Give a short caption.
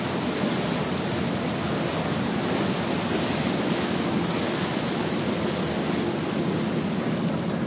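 A boat's hull pushing through river ice: a steady rushing and grinding of broken ice slabs and water along the side, over a low, steady engine drone.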